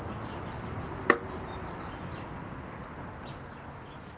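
Steady outdoor background noise with one sharp knock about one and a half seconds in, fading down near the end.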